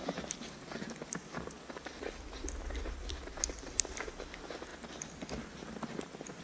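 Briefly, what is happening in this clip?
Footsteps crunching through fresh snow at a steady walking pace.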